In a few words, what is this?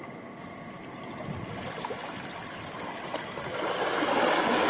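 waves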